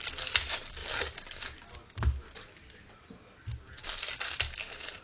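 Foil trading-card pack wrappers crinkling and tearing as packs are opened and handled. Two dull thumps on the table come about two and three and a half seconds in, the first the loudest.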